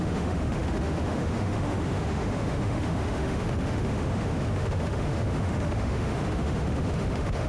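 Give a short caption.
Enduro motorcycle engine running steadily at road speed, heard loud and close from the moving bike, under a dense rushing noise.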